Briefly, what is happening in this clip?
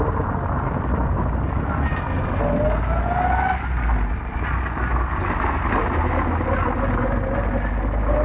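Road traffic.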